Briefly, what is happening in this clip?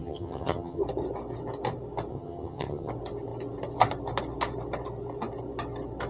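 Cake batter being stirred by hand in a plastic bowl: irregular clicks and scrapes of the utensil against the bowl, over a steady hum.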